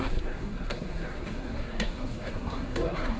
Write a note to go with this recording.
same procedure as every year. beeps and murmer and steps ons stairs, christmas bookstore ambience